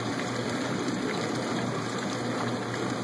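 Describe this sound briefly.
1986 Lady Kenmore top-load washer agitating a sudsy load: a steady motor hum under the slosh and swish of water and clothes.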